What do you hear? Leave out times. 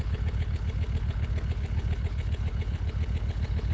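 Exhaust of a Land Rover Discovery 2 Td5 five-cylinder turbodiesel idling, heard at the tailpipe as a steady, loud low beat. The engine is below operating temperature, the state in which it shows a temporary misfire that the owner suspects is an ECU-controlled fuel cut or cold-engine protection.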